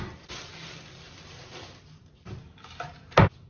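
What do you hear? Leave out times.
Thin plastic carrier bag rustling and crinkling as it is untied and groceries are pulled out.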